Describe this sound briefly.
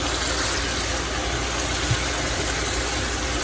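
Beef pieces simmering in a pan of spicy sauce with a steady bubbling hiss as the meat's own cooking liquid boils down.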